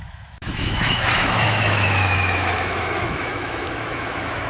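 A single-engine propeller light aircraft flies low overhead. Its engine and propeller sound cuts in abruptly about half a second in, then its pitch falls steadily as it passes and slowly fades.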